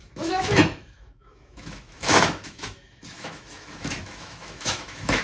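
Indistinct talk, with a few short knocks and rustles in between.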